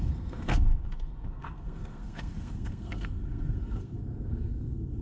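A single sharp clunk about half a second in, then a few light clicks and handling noise as the car's interior is worked by hand, over a low steady rumble.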